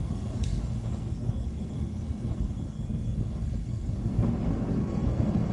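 Propane furnace burner running with a steady rumbling roar, getting louder about four seconds in. Its flame is unsteady, which the owner puts down to the cheap regulator: "something's not quite right."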